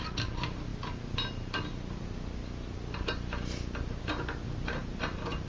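Light, irregular metallic clicks and taps as the engine brake's metal parts are worked into place by hand on the small engine, over a steady low background hum.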